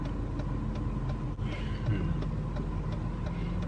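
Steady engine and road noise inside a moving car's cabin.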